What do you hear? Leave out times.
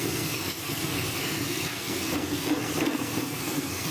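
Chicken pieces sizzling in a nonstick frying pan, stirred with a wooden spatula: a steady hiss with a few scrapes and knocks of the spatula against the pan.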